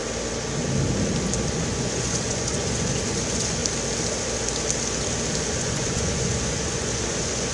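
Steady rain falling in a thunderstorm, an even hiss that grows a little louder about a second in.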